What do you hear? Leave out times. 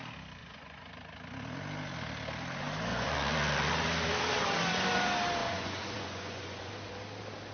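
Modified open jeep's engine running as it drives through a flooded, muddy field.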